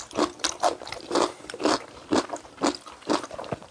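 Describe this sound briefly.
Close-miked eating of maesaengi oyster noodle soup: frequent wet chewing and mouth clicks.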